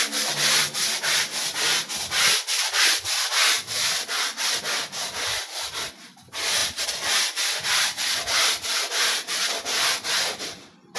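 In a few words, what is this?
scrub brush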